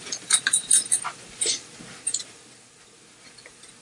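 Steel-tip darts pulled out of a bristle dartboard and clicking against each other in the hand: a quick run of light, sharp clicks over the first two seconds or so.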